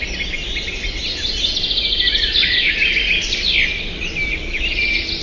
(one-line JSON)
{"title": "Bišar, Slovakia - Nature reserve Bišar, Slovakia: Morning Birds and Roe Deer", "date": "2018-05-20 05:17:00", "description": "Bišar is a nature reserve in eastern Slovakia located in hills near Tichý Potok village. It is protected for its mountain meadows with specific flora. It is also free from man-made noise. Surrounding forests are interesting for their wildlife. This is part of a dawn chorus recording with roe deer going by.", "latitude": "49.11", "longitude": "20.80", "altitude": "901", "timezone": "Europe/Bratislava"}